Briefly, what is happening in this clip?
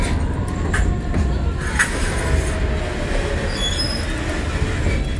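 Loaded open freight wagons rolling past close by: a steady low rumble of steel wheels on the rails.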